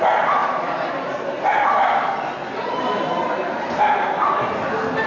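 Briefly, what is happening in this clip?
A dog barking and yipping repeatedly, echoing in a large indoor arena.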